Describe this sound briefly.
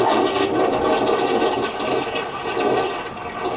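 Toilet flushing.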